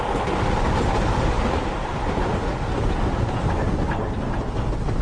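Hornby model train rolling along the track: a steady rumble of wheels on rail, with a few faint clicks.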